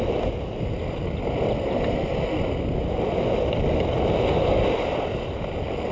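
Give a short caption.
Steady rush of wind buffeting a GoPro Hero2's microphone, mixed with skis running over groomed snow.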